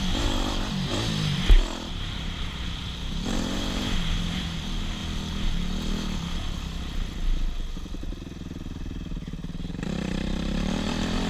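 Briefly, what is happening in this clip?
Enduro motorcycle engine being ridden, revving up and falling off again and again.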